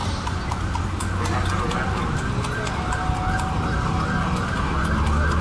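An emergency-vehicle siren yelping in fast rising-and-falling sweeps, about three a second, over the low rumble of street traffic.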